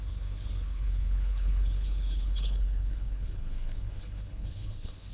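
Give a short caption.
A golgappa puri frying in hot oil in a kadhai, with a slotted spoon pressing it and clicking against the pan.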